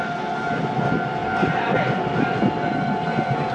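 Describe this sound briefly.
A Japanese level-crossing warning bell rings steadily while an Iyo Railway city tram approaches slowly over the points.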